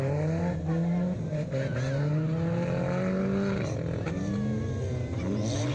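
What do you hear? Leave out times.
Several banger-racing cars' engines revving and easing off as they race round a dirt oval, their pitches rising and falling over one another.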